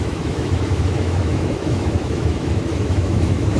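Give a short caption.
A diesel-hauled passenger train passing close by on the adjacent track.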